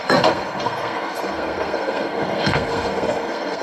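Steel kitchenware knocking: one sharp clank about a third of a second in, a lighter knock just after, and a fainter click near three seconds, over a steady low hiss.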